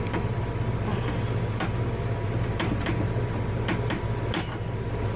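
Light clicks and knocks of a hand working a wire through a wooden cabinet, about six in all with the loudest near the end, over a steady low hum.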